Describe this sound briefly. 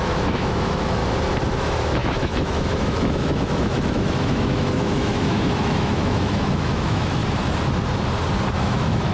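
Yamaha YZF-R7's parallel-twin engine running at steady cruising speed, mixed with heavy wind rush on the microphone.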